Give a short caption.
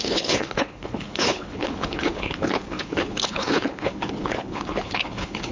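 Close-up crunching and chewing of chilli-sauce prawns: a fast, irregular run of crisp cracks as the crunchy prawn is bitten and chewed.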